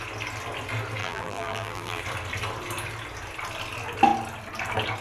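Cold water poured from a bottle, splashing onto fresh chhena curds in a cloth-lined strainer over a metal sink, over a low steady hum. A single sharp knock about four seconds in.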